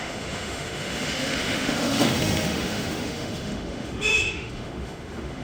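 A vehicle passes, its noise swelling and then fading, and a short, high horn beep sounds about three and a half seconds in.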